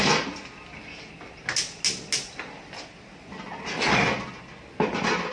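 Cookware being handled on a gas stove: a few sharp clicks and knocks of a metal saucepan, tray and dishes being moved, three of them in quick succession about one and a half seconds in, with a brief sliding scrape about three and a half seconds in.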